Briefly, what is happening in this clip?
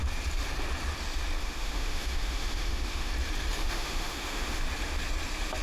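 Whitewater river rushing steadily.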